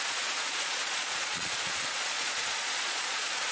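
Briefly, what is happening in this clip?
Waterfall plunging into a pool: a steady, even rush of falling water, bright and hissy rather than deep.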